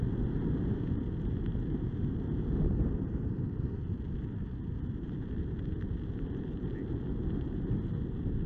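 Steady wind noise on the microphone over the low rumble of a kickbike's wheels rolling on asphalt while it moves along.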